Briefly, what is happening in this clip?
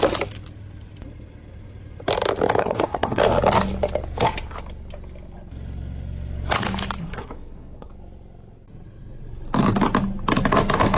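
A car tyre rolling over and crushing brittle objects.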